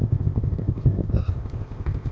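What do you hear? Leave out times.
Motorcycle engine running, with a fast low pulsing, heard from on board while riding.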